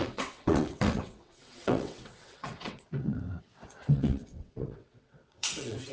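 Footsteps climbing a wooden staircase: a series of irregular thumps, roughly one or two a second.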